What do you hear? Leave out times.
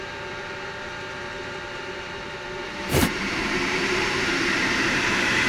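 Drilling rig machinery running.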